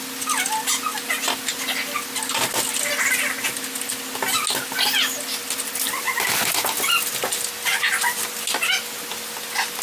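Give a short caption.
A cat meowing now and then, with scattered clicks and knocks as the hanging stained-glass panel is handled and straightened, over a steady low hum.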